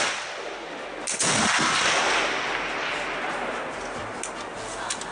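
Flintlock Baker rifle firing: a faint click just before a loud report with a long fading echo, and a second loud crack near the end.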